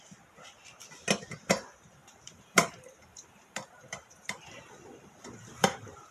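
Scattered sharp knocks and clicks of a knife, orange halves and a stainless steel hand citrus juicer being handled on a plastic cutting board, about six in all, the loudest nearly three seconds in.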